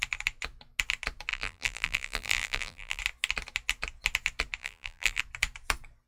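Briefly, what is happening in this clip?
Continuous fast typing on a Zoom75 mechanical keyboard with Domikey Deep Sea switches and Drop + Mito XDA Canvas keycaps, the keystrokes blending into a dense clatter.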